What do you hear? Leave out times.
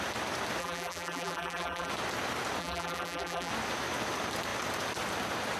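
Steady heavy rain, with many scattered sharp drop ticks over an even hiss.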